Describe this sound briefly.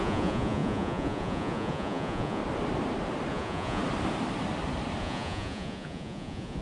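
Ocean surf breaking and washing up over the sand at the water's edge: a continuous rushing and fizzing that swells and eases as each wave comes in.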